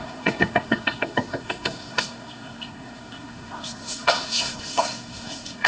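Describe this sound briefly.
A kitten playing on a hard laminate floor.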